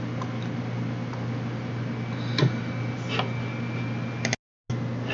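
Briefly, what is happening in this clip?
Stylus tapping and sliding on a tablet screen while writing and drawing.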